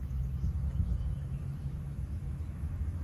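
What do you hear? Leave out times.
Outdoor ambience.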